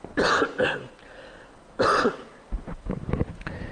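A man coughing into a microphone: two quick coughs about half a second in, then a single cough about two seconds in, followed by a few faint small clicks.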